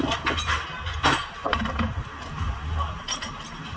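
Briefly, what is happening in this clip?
Scattered metal clinks and knocks from tools and suspension parts as the steering knuckle and hub are worked on and the driveshaft is lined up with the hub, over a steady low hum.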